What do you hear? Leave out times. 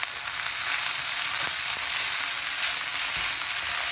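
Fried rice sizzling in a nonstick frying pan while a spatula stirs and scrapes it, with occasional knocks of the spatula against the pan.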